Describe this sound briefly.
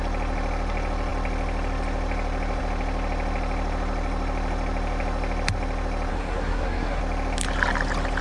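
Compact tractor's diesel engine running steadily at idle.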